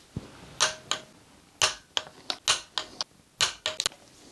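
A string of sharp, uneven metallic clicks, about a dozen, a few with a short ring, from wrench work on the cylinder head bolts of a Lada Niva 1600 engine as they are tightened down.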